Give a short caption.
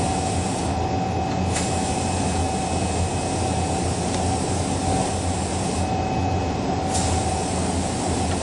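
A machine running steadily and loudly: a continuous low hum with a steady mid-pitched whine over it, and no separate knocks or impacts.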